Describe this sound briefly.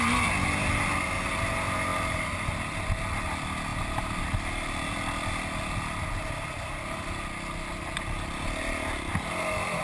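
Motocross dirt bike engine revving up and down as the bike is raced around the track, heard from a handlebar-mounted camera, with wind noise and a few sharp knocks from the bumps.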